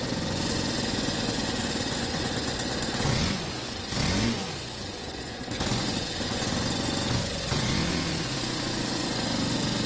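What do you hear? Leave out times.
Saito FG-30B single-cylinder four-stroke gasoline engine running during break-in at its factory needle settings.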